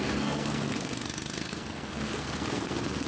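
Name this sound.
traffic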